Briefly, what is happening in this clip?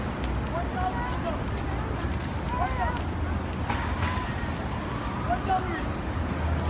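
Busy city street: a steady rumble of road traffic, with passers-by talking.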